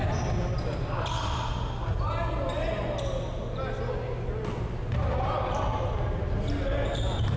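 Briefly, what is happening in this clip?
A basketball being dribbled and bounced on a hardwood gym floor during a game, with players' voices calling out, all echoing in a large gym.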